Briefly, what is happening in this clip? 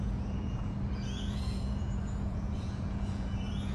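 Many birds chirping continuously in short repeated calls over a steady low hum of city background noise.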